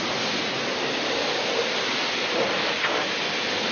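High-pressure car-wash wand spraying water onto the back of a car, a loud steady hiss of water jetting and splashing on the body panels and rear window.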